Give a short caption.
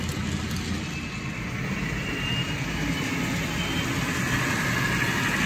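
HO scale model freight train passing close by: a steady engine-like rumble with the rolling hiss of wheels on the rails.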